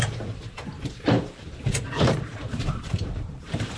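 A few sharp knocks and thumps, the loudest about a second in, from a large fish being handled and a cooler lid being worked on a boat deck, over a steady low rumble.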